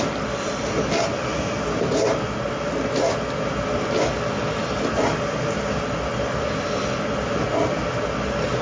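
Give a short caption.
Kitchen knife cutting raw chicken into small chunks on a plastic chopping board.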